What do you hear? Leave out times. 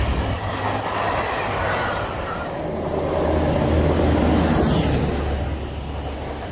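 Diesel locomotive-hauled train passing close by, the engine and the coaches' wheels clattering over the rails.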